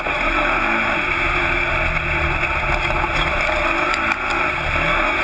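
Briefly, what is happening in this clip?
Twin-turbo Nissan VQ30 V6 of an off-road buggy running hard under load, its revs rising and falling continuously, heard from an onboard camera in the open cockpit.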